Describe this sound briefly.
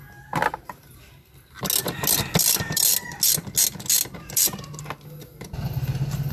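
Hand ratchet clicking as the hose clamp on a car's air intake duct is loosened.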